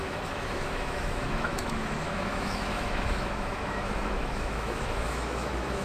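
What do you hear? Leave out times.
Hitachi Zaxis 225USR LC tracked excavator working: its diesel engine runs steadily under load with the hydraulics as it swings, digs and dumps soil, with a few faint knocks.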